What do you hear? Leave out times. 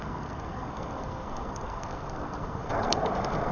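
Wood fire burning in a folding fire stand, crackling with scattered sharp pops.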